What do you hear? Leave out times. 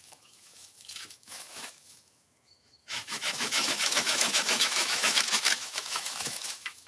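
Fallen leafy branches rustling and scraping through dry leaf litter as they are pulled and handled, with scattered twig snaps and steps on the leaves.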